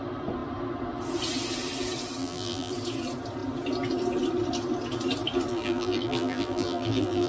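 Kitchen mixer tap running into a stainless steel sink while hands rub a piece of fruit under the stream. The flow grows brighter and louder about half a second in, and there is irregular splashing as the hands break the stream.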